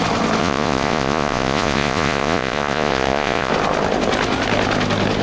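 Helicopter flying overhead, its rotor blades beating in a fast, steady chop over a steady low engine tone.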